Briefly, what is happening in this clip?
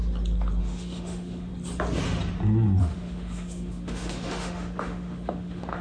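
A person chewing and eating saucy food with chopsticks, heard up close: wet mouth sounds and small clicks.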